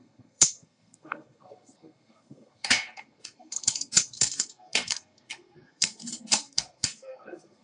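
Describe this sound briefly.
Poker chips clacking together as they are stacked and dropped into a plastic chip rack.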